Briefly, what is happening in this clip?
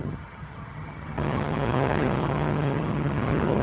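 Low wind rumble on the microphone.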